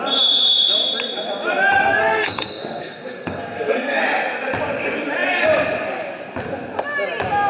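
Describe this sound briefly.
Basketball bouncing on a gym floor during play, with sharp impacts scattered through, and voices of players and spectators echoing in a large hall.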